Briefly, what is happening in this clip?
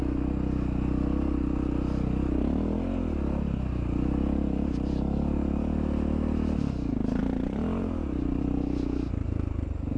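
1997 Honda XR650L's air-cooled single-cylinder four-stroke engine running while riding a dirt trail, its pitch dipping and picking up again a few times as the throttle changes. Occasional knocks and rattles from the bike over the rough ground.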